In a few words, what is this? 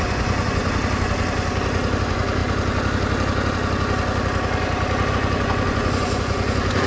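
motorcycle engine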